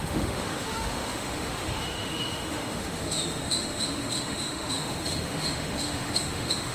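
Wind gusting across the microphone, with low rumbles and a steady rustling hiss as the hanging laundry blows about. From about halfway, a high chirping repeats about three times a second.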